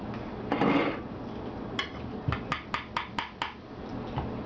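Metal serving spoon scraping inside a ceramic casserole dish about a second in, then a quick run of sharp clinks, about four a second, as the spoon knocks against the dish, with two more near the end.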